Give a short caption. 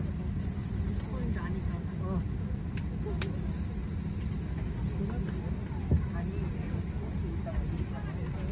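Steady low drone inside a parked airliner's cabin, the air-conditioning and ventilation noise with a constant hum. A few sharp clicks sound.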